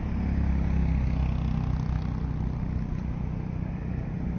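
Highway traffic: a steady low drone of heavy trucks' engines and tyres on the road.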